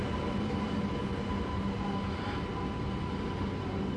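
Sydney Metro Alstom Metropolis driverless train moving along the platform behind the screen doors: a steady low rumble with a constant electric hum.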